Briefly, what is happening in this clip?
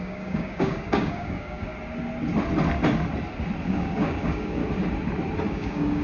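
Keikyu 1000 series electric train pulling away from a stop: after a steady stretch with a click and a short hiss of air.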